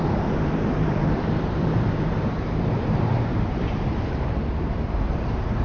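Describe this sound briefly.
Steady road traffic noise, with a low hum of vehicle engines running under it.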